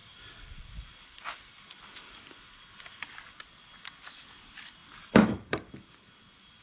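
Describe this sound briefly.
Cordless drill running in several short bursts, driving the panel screws with its clutch torque set low so as not to strip them.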